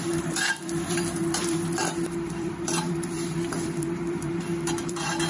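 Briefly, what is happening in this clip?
Whole dry spices (dried chillies, bay leaves, star anise) frying in hot oil in a stainless steel wok, with scattered clicks and scrapes of a spatula stirring them against the metal over a steady kitchen hum.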